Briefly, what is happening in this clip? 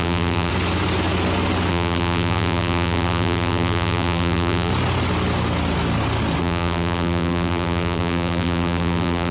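Bristol Hercules 14-cylinder sleeve-valve radial engine and propeller running, very loud.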